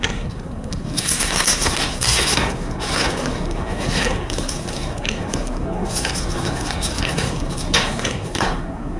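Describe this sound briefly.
Irregular rustling, crinkling and light clicks and knocks, like paper and small objects being handled in a small room, over a low steady background rumble.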